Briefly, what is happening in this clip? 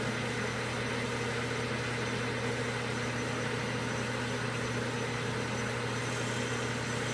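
Metal lathe running steadily with an even motor hum while its cutting tool turns a recess into the face of a spinning metal workpiece.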